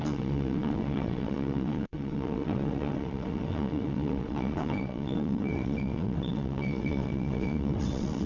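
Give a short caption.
Hakone Tozan Railway electric train running, heard from inside the passenger car: a steady rumble and hum from the motors and wheels, with scattered clicks from the rails.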